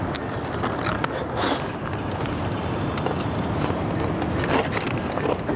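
Close-up eating sounds from biting and chewing a large crisp-skinned chicken leg, with several sharp crunches, over a steady background of street traffic.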